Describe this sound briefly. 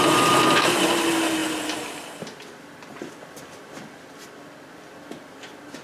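Metal lathe running steadily with a whine.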